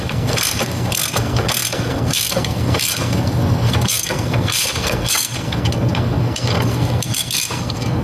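Ratchet wrench clicking in short repeated bursts, about two to three a second, as it turns a 27 mm socket on extensions to loosen the oil filter housing of a Mustang GT350. A steady low hum runs underneath.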